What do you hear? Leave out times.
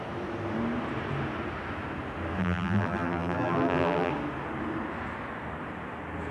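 Road traffic noise, with a vehicle passing close by.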